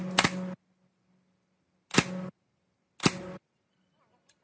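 Pneumatic nail gun firing four times, each shot a sharp crack followed by a brief hiss of released air, as nails are driven into red oak moulding strips; two shots come close together at the start, then one about two seconds in and one about a second later.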